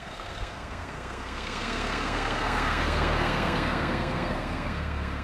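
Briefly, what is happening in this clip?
A motor vehicle passing by on the street.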